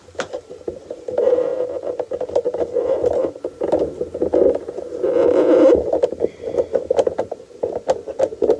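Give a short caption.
Irregular knocks, scrapes and rumbling from a phone camera being handled and moved, with no stitching rhythm from the longarm machine.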